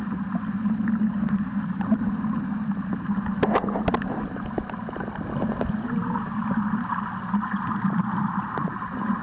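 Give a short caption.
Underwater sound picked up by the camera: a steady low hum under swirling water noise, with many scattered small clicks.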